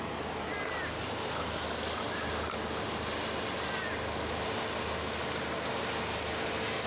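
Inboard engine of a 56-foot schooner running steadily with the transmission in gear, driving the propeller, with water washing along the hull. A couple of sharp clicks about a half and two and a half seconds in.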